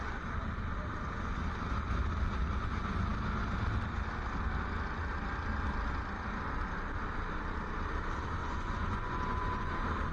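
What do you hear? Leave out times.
Go-kart engine running hard under racing load, its pitch rising on the straights and falling away into the corners, heard from an onboard camera over a heavy low rumble.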